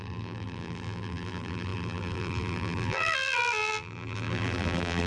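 Passenger coach bus approaching, its engine growing steadily louder. About three seconds in it sounds a short horn blast of several quick stepping notes. Then it passes close by, and engine and tyre noise swell up.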